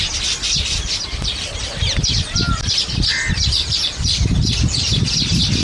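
Baya weavers chattering at their nest colony: a quick, even run of high, sharp chirps, about four a second, over low rumbling noise.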